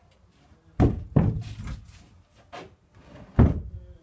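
Four heavy thuds at uneven intervals, the loudest about a second in and another near the end.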